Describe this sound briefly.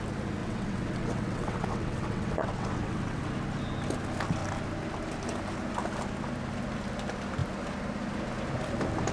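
Footsteps crunching on wet gravel over a steady patter of light rain.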